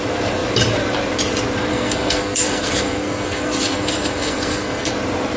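Pliers and small steel parts of a Makita HP1640K impact drill clinking and clicking together as they are handled, a few sharp clicks, the loudest about half a second in, over a steady background hum.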